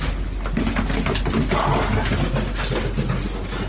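Dogs moving about on a hard floor, with scattered light clicks and a short dog sound about two seconds in.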